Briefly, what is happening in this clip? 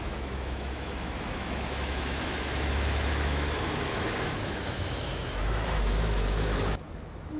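City street traffic.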